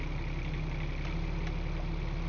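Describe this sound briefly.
Bobcat E10 mini excavator's diesel engine running steadily while the hydraulic boom offset is worked, with a thin steady whine over the engine note.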